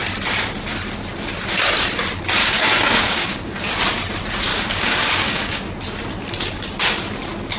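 Glossy plastic mailer bag crinkling and rustling as it is handled and opened and a garment is pulled out, loudest from about one and a half to three seconds in, with one sharp crackle near the end.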